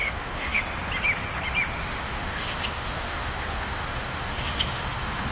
Wickersheller Brücke, Oestrich-Winkel, Deutschland - Wintermorgen im Ersnt-Bach-Tal